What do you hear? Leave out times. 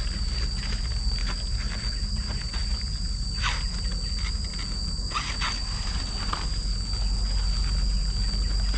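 A steady, high-pitched insect chorus holding two even pitches throughout. Over it are scattered crackles of dry grass and leaves being rustled by gloved hands working in the undergrowth.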